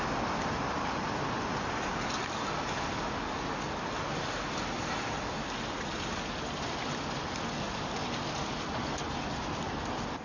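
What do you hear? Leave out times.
City street traffic noise.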